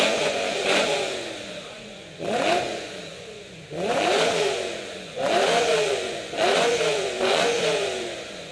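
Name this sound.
car exhaust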